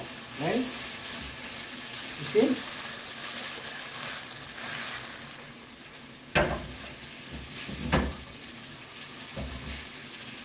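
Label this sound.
frying pan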